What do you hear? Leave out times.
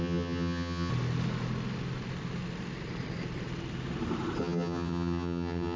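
Motorcycle engine running steadily, heard from the rider's seat.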